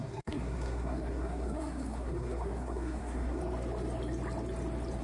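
Aquarium filtration running: water trickling and bubbling steadily over a low, steady hum.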